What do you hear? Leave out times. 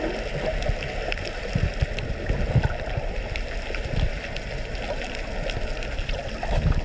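Muffled rush and gurgle of water against an underwater camera housing, with low rumbling bumps in the first part.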